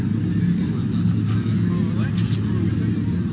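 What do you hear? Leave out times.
Phone-recorded audio of a crowded outdoor gathering, played back from a social-media reel: voices in a crowd over a loud, heavy low rumble.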